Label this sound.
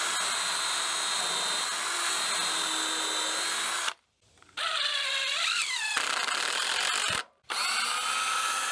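cordless drill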